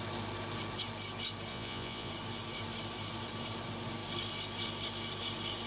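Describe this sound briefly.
Chinese mini lathe running with a steady motor whine while a round carbide insert profile tool cuts grooves into a spinning brass bar.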